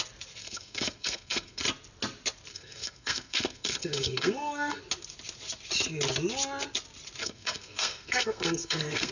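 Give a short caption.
A deck of tarot cards being shuffled in the hands and dealt onto a cloth-covered table: a long run of quick, crisp clicks and snaps of card stock, with brief pauses.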